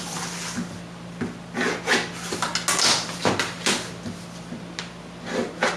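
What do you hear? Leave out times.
A ruler and pencil worked over pattern paper on a table: scattered light scrapes, rubs and taps, a few at a time, as lines are drawn and the ruler is moved.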